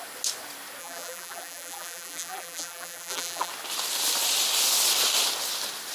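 Rainfly of a Naturehike Cloud Up 2 dome tent rustling as it is thrown over the tent and pulled into place, a hissing swish near the end. Earlier there is one sharp click about half a second in, the loudest sound, and two lighter clicks a little before the middle.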